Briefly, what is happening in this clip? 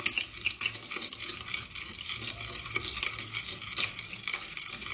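Red plastic spoon stirring a runny white slime mixture in a small glass bowl, fast scraping and clinking against the glass.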